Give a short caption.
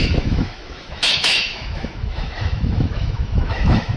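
Electric commuter train pulling out past the platform, its wheels clicking sharply in pairs over rail joints as the cars pass, over a low running rumble.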